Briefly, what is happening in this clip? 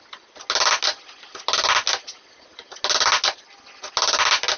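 Claw hammer tapping steel pins into the holes of a 3D-printed plastic cycloidal-drive base ring.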